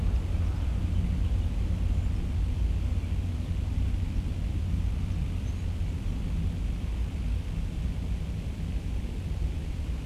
Niévroz, High Voltage Pylons
and a few flies around.
Niévroz, France